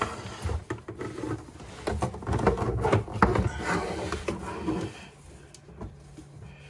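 Handling noise of a rubber dishwasher drain hose being pulled and worked behind a garbage disposal in a sink cabinet: irregular rubbing, scraping and light knocks against the cabinet and fittings. It eases off about four and a half seconds in, leaving a faint low hum.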